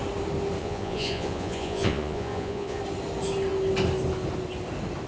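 Inside a moving 7 subway train car: the steady rumble of wheels and running gear, with a steady hum that stops about four and a half seconds in. A few sharp clacks come from the wheels passing over rail joints.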